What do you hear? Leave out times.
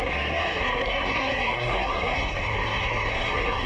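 Yamaha YXZ1000R UTV's three-cylinder engine running under load while driving, its pitch rising and falling with the throttle.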